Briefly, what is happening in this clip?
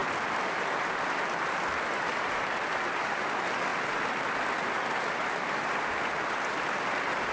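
Audience applauding steadily, a dense, even clapping that keeps the same level throughout.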